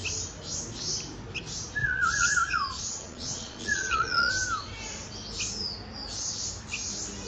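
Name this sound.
bulbul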